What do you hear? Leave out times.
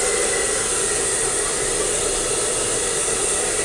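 Hand-held hair dryer blowing steadily, drying a husky's wet fur.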